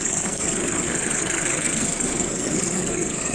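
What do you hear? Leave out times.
Indonesian KAI diesel-electric locomotive hauling a passenger train, its engine working hard as it climbs a grade.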